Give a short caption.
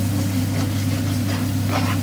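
Wooden spatula stirring and scraping thick atta halwa in a nonstick pan: a run of soft, irregular scraping strokes as the roasting halwa begins to release its ghee. A steady low hum runs underneath.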